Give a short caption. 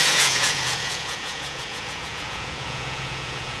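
Chevrolet Silverado HD pickup's turbocharged Duramax diesel V8 pulling a weight-transfer sled at full throttle. The engine note climbs and grows steadily louder.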